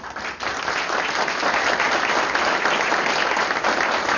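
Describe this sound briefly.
Audience applauding.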